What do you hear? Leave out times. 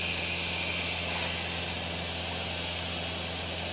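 Walk-behind petrol road saw running, its blade cutting into the road surface with a loud high hiss over a steady engine note.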